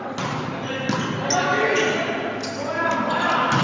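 Volleyball being played on a gym floor: a quick series of sharp knocks of the ball being struck and hitting the hardwood, with players' voices calling out, echoing in the large hall.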